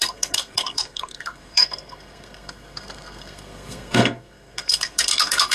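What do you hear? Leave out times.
Metal teaspoon clinking rapidly against the sides of a small glass jar while egg yolk and water are stirred into an emulsion for egg tempera.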